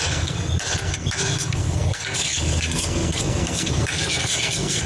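A metal serving scoop scraping and clinking against the inside of a large aluminium pot as biryani rice is dug out: many short clinks, with two longer scrapes about halfway through and near the end. A steady low hum runs underneath.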